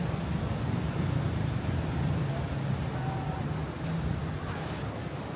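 Street traffic: a steady low rumble of car engines from a slow-moving line of cars and taxis alongside.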